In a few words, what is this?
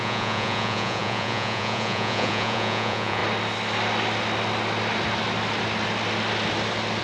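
engine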